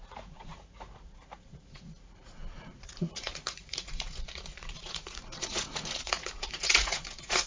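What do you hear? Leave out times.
Foil wrapper of a Panini Mosaic basketball card pack crinkling and tearing as it is opened by hand. A few faint handling clicks come first.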